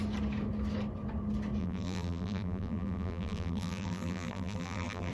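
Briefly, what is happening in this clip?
A steady low hum in the room.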